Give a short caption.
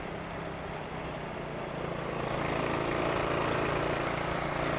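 Motorcycle engine running while riding, with steady road and wind noise over it.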